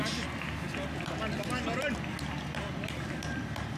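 Voices of people talking at a distance over outdoor background noise, with a steady run of sharp ticks, about three a second, starting about a second in.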